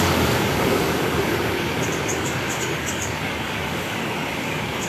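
Intercity bus's diesel engine running over steady traffic noise, its low rumble fading as the bus moves off.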